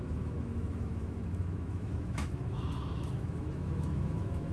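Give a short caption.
Coach engine and road noise heard from inside the cabin.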